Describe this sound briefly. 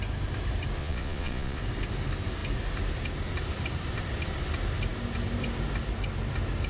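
Vehicle engine and road rumble heard from inside the cab while driving slowly in traffic.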